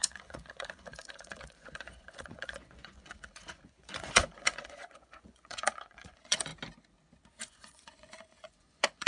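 Irregular clicks and clacks of acrylic cutting plates and a metal tag die being handled and run through a manual die-cutting machine. The loudest clack comes about four and a half seconds in.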